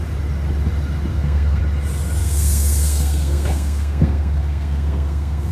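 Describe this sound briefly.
Metro-North passenger train rolling slowly alongside the platform and coming to a stop, with a steady low rumble.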